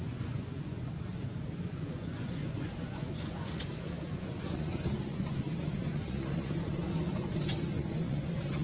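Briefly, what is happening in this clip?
A steady low background rumble, much like distant traffic, with a few faint clicks scattered through it.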